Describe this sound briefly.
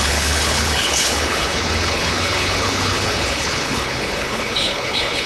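Airbus A320 jet engines running at low power as the airliner taxis.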